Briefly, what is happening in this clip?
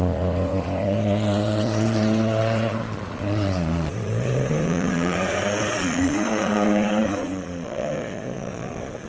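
Mazda RX-7 rotary engines revving hard and accelerating away, one car after another, the pitch sweeping up and falling back many times.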